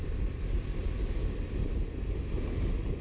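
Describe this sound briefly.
Wind buffeting the microphone of a moving motor scooter, with the scooter's engine and road noise running steadily underneath.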